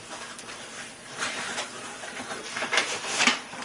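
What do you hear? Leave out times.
A parcel being opened by hand.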